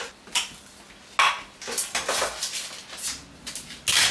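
Metal springform cake pan knocking on the counter and a butter knife clinking and scraping inside it as the pan is greased. About half a dozen separate knocks and scrapes, the sharpest about a second in and another near the end.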